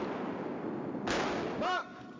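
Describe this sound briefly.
Shotguns firing at mallards in flight over flooded timber: several sharp shots.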